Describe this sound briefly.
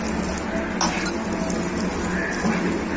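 A hand mixing cooked rice with tamarind pulp in a metal pot: faint sounds of the rice being pressed and turned.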